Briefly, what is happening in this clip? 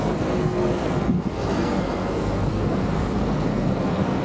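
Road traffic on a busy street: motor vehicles running past, their engines and tyre noise making a steady rush.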